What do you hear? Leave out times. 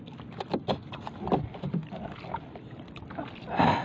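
Small clicks, knocks and rustles of hands working a fishhook, a caught fish and a mesh bait bag in a small wooden boat, over a low steady background.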